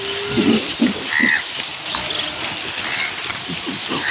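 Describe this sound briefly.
Pigs rooting through plastic rubbish: a steady rustling and crackling of litter.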